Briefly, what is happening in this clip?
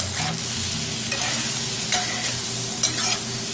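Shrimp, diced carrot and frozen corn sizzling in oil in a stainless steel wok. In the latter part a metal spatula stirs them.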